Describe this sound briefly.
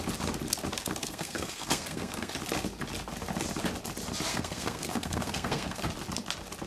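A flock of young racing pigeons pecking grain off a loft floor: a dense, steady clatter of beak taps and scattered seeds.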